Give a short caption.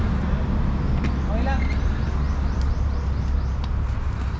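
Indistinct talk among people, too faint or muffled for words, over a steady low rumble.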